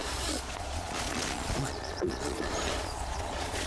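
Footsteps and handling noises as a plastic crate of seedlings is carried along a wooden board and lowered, with a few short knocks and clicks over a steady low rumble. A man murmurs briefly a few times.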